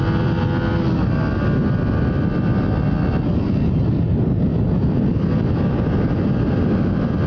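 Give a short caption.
Honda TMX125 Alpha's single-cylinder four-stroke engine running while riding at speed, under heavy wind and road noise.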